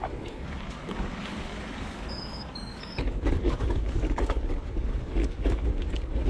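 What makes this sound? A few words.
wind noise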